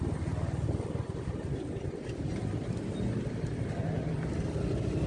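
Motorcycle engine running steadily at low road speed, a continuous low rumble heard from on the bike itself.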